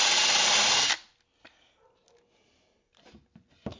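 Electric drill running at full speed as a sharpened spade bit bores into white-laminated particleboard, stopping suddenly about a second in. Afterwards a few faint knocks, with one sharper knock near the end.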